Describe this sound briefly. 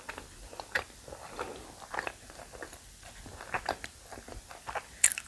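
Close-up mouth sounds of a person biting and chewing small chocolate eggs: soft, irregular clicks and little crunches.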